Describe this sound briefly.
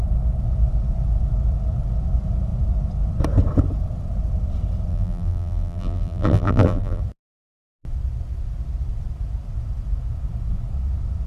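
Steady low rumble and hiss of a night trail camera's microphone.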